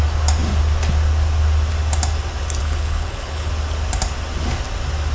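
About six faint computer mouse clicks, spaced unevenly, over a low steady hum.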